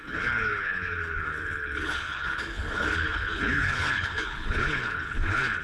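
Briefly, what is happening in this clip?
Off-road dirt bike engines revving hard and easing off again and again as the rider works along a rough trail. Other bikes rev close by, with a few sharp knocks and clatters.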